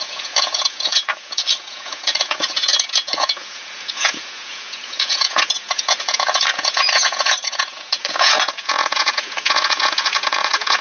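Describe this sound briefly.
Screwdrivers turning small screws in a metal radio chassis: irregular clicks, scrapes and metallic clinks of blade, screws and parts being handled.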